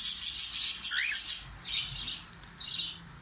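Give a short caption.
Pet parrots, cockatiels and budgerigars, calling in an aviary. Short high chirps are broken by long runs of rapid, evenly pulsed chattering.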